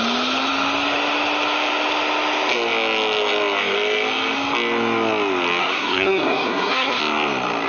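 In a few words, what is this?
shredder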